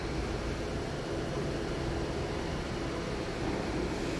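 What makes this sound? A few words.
subway train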